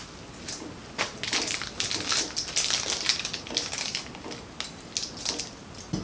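Plastic bubble-wrap packaging crinkling and rustling as it is handled and opened, with irregular small crackles.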